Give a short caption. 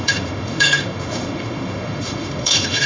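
Scattered light clinks and taps against a ceramic bowl as croquettes are dipped in beaten egg and bread crumbs by hand.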